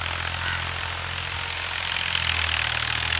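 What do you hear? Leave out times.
Ghazi tractor's diesel engine running steadily, a low drone heard from a distance as the tractor pulls a plough across the field.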